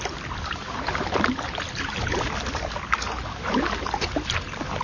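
Double-bladed kayak paddle strokes on calm water, alternating sides: small irregular splashes and drips as the blades dip in and lift out.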